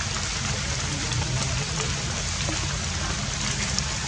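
Light rain falling on leaves: a steady hiss with scattered faint drip ticks, over a low steady rumble.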